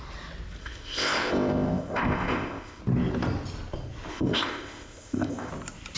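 Wooden furniture parts being handled and fitted together: irregular knocks, bumps and scrapes, with one sharp knock about two-thirds of the way through.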